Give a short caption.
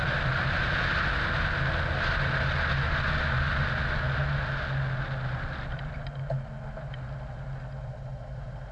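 Honda X4's inline-four engine pulling up through the gears, its note rising.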